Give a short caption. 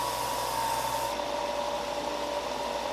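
Benchtop belt sander running steadily.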